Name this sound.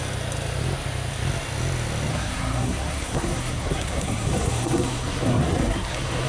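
motorcycle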